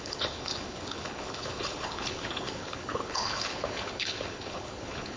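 Someone biting and chewing a crisp fried roll, with scattered small crunches against a quiet room.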